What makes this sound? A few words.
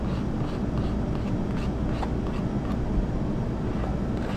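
scraping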